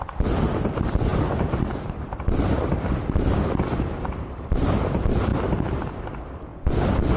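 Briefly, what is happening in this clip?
Iskra Line Bajka SFC42, a 66-shot compound fireworks cake, firing.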